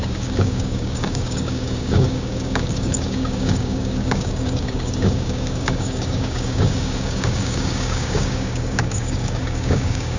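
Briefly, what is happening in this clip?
Rain pattering and ticking irregularly on a vehicle's roof and windscreen, over the steady low hum of its engine running.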